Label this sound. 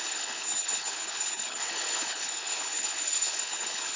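torch flame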